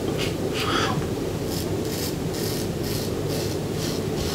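A 1960 Gillette Fatboy double-edge safety razor scraping through lather and stubble on the cheek, in short repeated strokes at about two a second.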